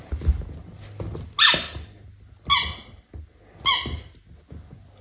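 Squeaky dog toy squeezed three times, about a second apart, each a short high squeak.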